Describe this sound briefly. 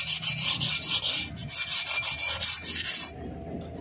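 Inner braking surface of a Mahindra Xylo's rear brake drum being rubbed down by hand with an abrasive, in rapid back-and-forth scraping strokes. This cleans the drum surface before new brake liners are fitted.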